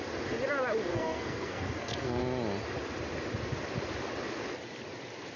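Shallow stream rushing steadily over rocks, with a person's voice making two short sounds in the first half.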